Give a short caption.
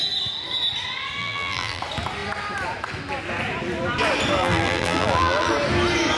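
Live game sound in a gym: a basketball dribbled on a hardwood court, with sneakers squeaking and players' and spectators' voices echoing around the hall.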